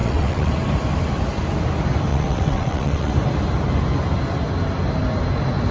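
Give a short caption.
Steady low rumble of city street traffic.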